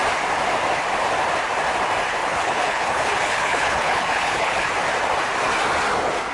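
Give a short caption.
Rajdhani Express LHB passenger coaches passing at speed close by: a loud, steady rush of wheels on rails with some clickety-clack.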